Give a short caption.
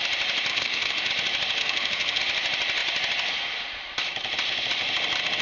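Machine guns firing in long, near-continuous automatic bursts, very loud, the shots running together into a rapid rattle.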